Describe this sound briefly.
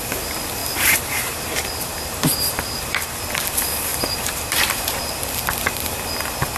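Night insects chirping steadily in high, pulsing tones, with scattered light clicks and knocks of handling close by.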